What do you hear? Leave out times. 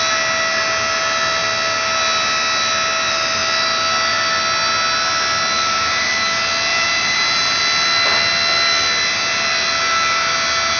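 Portable geotechnical drill rig running steadily during a direct push into the ground, a constant machine whine over an even rushing noise.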